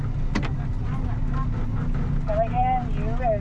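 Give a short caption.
Engine of a snow-plowing machine running steadily under load as its front blade pushes slushy snow.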